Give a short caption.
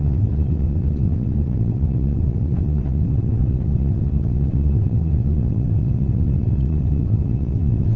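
Steady low rumble of an Airbus A330-243's Rolls-Royce Trent 700 turbofans and rushing airflow, heard inside the cabin as the jet climbs after takeoff, with a faint steady whine above it.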